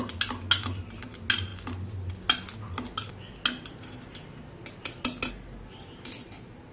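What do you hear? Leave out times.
Metal wire whisk mashing banana chunks in a glass mug, its wires clinking against the glass over and over.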